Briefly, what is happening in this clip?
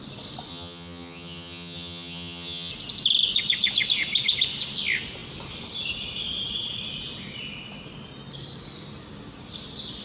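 Wild birds singing.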